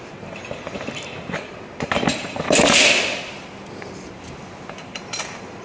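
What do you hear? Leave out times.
Handling noise from a metal dump cart's wheel and axle: scattered light metallic clicks and clinks.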